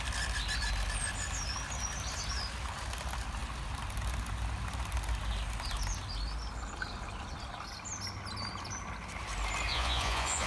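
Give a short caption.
Birds chirping and singing at dusk over a steady low rumble.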